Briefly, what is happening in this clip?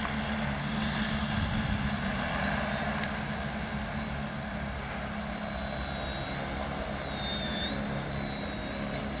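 Large multirotor crop-spraying drone with 75 cm (30-inch) propellers flying low, its rotors giving a steady hum with several low tones.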